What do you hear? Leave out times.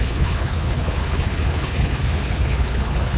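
Heavy-haul truck's diesel engine running steadily as it slowly tows a multi-axle trailer loaded with a train car past, a low rumble throughout.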